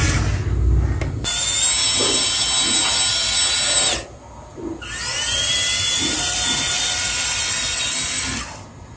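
Small electric motor running at high speed with a steady whine. It stops about four seconds in, starts again a second later, spins up to speed and runs until it cuts off near the end.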